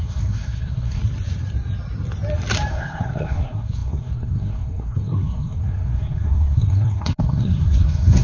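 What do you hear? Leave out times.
Chickens clucking in the background, a few short calls spaced out.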